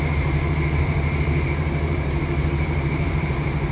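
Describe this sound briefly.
Steady drone of a British Rail Class 150 Sprinter diesel multiple unit from inside the carriage: the underfloor Cummins turbo-diesel and Voith hydraulic transmission running.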